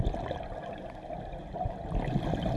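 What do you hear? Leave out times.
Scuba diver breathing through a regulator, heard underwater through the camera housing.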